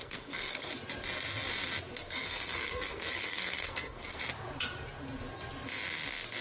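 MIG welder arc crackling and sizzling while welding exhaust pipe, in a run of short welds broken by brief pauses, the longest a bit past halfway.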